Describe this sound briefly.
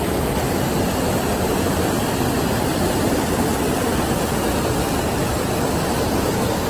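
Fast mountain stream rushing over boulders in white water: a loud, steady wash of water noise.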